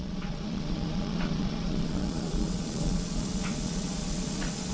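Okuma MB-46 VAE vertical machining centre running with its table at rest: a steady machine hum with a few faint ticks.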